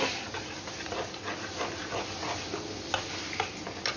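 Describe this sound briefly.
A metal spoon stirring a thin yogurt mixture in an aluminium pot, scraping and clinking against the pot's sides.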